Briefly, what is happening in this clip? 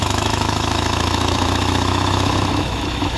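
1969 Triumph T120's 650cc parallel-twin engine pulling away and being ridden.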